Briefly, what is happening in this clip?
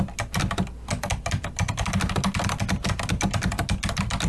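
Fast typing on a beige full-size mechanical keyboard, a dense stream of keystrokes.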